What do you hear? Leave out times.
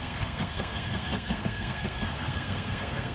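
Steam locomotive hauling a passenger train, its exhaust beating in a steady rhythm as it approaches.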